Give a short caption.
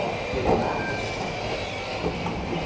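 Several electric 1/10 mini RC cars racing on a carpet track, their motors whining and rising and falling in pitch over and over as the cars accelerate, brake and pass by.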